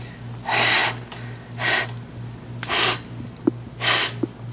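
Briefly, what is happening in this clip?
An elderly man blowing out the candles on a birthday cake in about six breathy puffs, the first the longest and the rest shorter and coming faster. A low steady hum runs underneath.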